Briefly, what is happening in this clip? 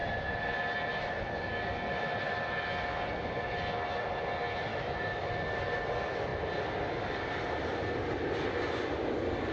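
Jet airliner engines.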